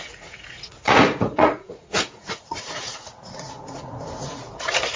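Water poured into a stainless steel mixing bowl of pancake flour, with a sharp clank about a second in and a few lighter knocks. Near the end a wire whisk starts beating the batter against the steel bowl, a fast run of scraping clicks.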